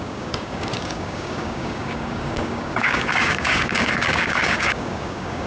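Small paper candy-kit packet crinkling as it is handled and squeezed: a dense crackle of about two seconds, after a sharp click and a few faint taps.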